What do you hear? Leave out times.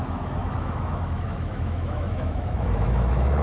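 Sports cars accelerating hard away one after another, each engine note climbing as it revs up, with sudden breaks between runs. The first is a Jaguar F-Type pulling out.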